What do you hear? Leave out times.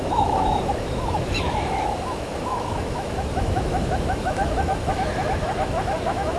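Wild birds calling: a string of evenly spaced repeated notes that runs into a fast rattling series.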